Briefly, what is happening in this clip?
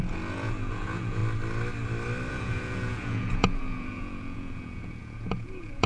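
Dirt bike engine revving up and dropping back in repeated swells as it rides a gravel road.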